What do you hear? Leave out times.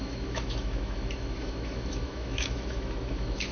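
Close-miked chewing of crispy fried calamari: a mouth working through battered squid rings.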